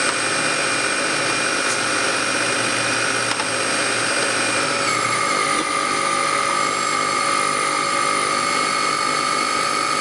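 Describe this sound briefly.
Food processor motor running steadily while it blends biscuit crumbs with softened butter for a cheesecake base.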